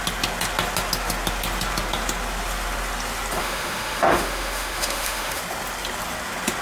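Pepper mill being twisted over the pot, a run of small, sharp grinding clicks. About four seconds in there is a single dull knock. Near the end another run of quick, regular clicks starts.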